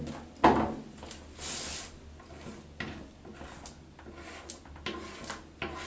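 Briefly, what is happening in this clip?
Scattered clicks and knocks from a parrot test enclosure as the apparatus and small metal tokens are handled.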